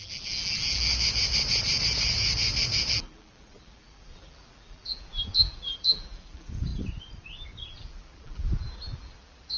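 An insect's rapid, high pulsing trill for about three seconds, cutting off abruptly. After a short pause, a small songbird gives short high calls in quick pairs and a brief twittering phrase, with a few soft low thumps.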